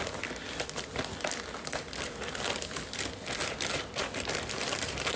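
Plastic zip-top bag crinkling and crackling irregularly as fingers squeeze and push deviled-egg filling down into one bottom corner, readying it as a piping bag.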